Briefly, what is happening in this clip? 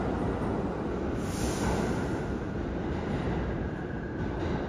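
New York City subway train running through the station.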